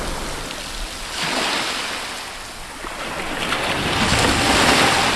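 Sea water washing and splashing against a small boat's hull, with wind on the microphone; the wash swells twice.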